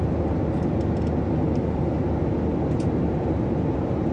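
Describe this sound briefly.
Jet airliner cabin noise in cruise, heard inside the cabin of a Boeing 737-800: a loud, steady, deep rush of engine and airflow noise.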